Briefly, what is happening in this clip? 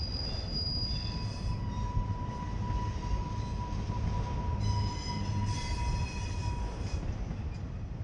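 Empty autorack freight cars rolling slowly by, with a low rumble of steel wheels on rail.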